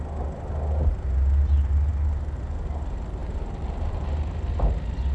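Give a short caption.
Manitou telehandler's diesel engine running with a steady low rumble.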